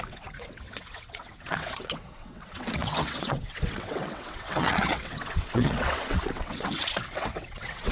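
Sea water splashing and slapping against the hull of a small outrigger fishing boat in irregular surges, with a low thump near the end.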